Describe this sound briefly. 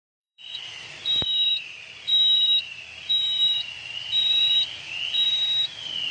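Fire alarm sounders going off during a test of an Asenware addressable fire alarm system.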